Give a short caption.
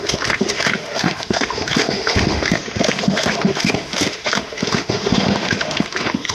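Pigs and a horse eating wet mash from feed bowls: a dense, unbroken run of wet slurping, smacking and chomping.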